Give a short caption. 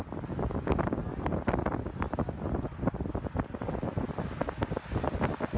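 Wind buffeting the microphone of a phone filming from a moving car, a loud steady rumbling rush mixed with road noise.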